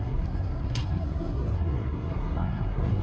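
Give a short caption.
An EMD F7 diesel locomotive's 16-cylinder 567 prime mover running under load, heard from inside the cab.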